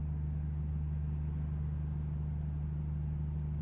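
A steady low mechanical hum, like a motor or machine running, unchanged in pitch and level, with a few faint metal clicks as the brake caliper is handled.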